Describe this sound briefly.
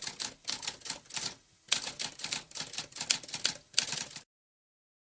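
Typewriter keys being struck in a fast, continuous run of clacks.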